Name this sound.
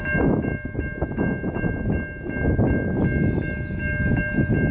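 railroad bell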